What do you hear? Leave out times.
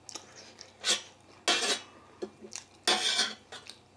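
Metal spoon scraping and clinking against a brass plate and bowl.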